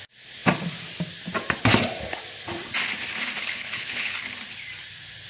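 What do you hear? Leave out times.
Dry cat kibble being scooped by hand from a plastic tub and dropped into a small bowl on a kitchen scale: scattered rattling clicks, busiest early on and a couple more later. A steady high-pitched drone runs behind it.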